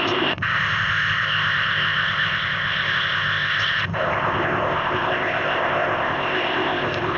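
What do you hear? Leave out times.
A Pictek HP007B white noise machine's small speaker playing its recorded sounds one after another, turned up.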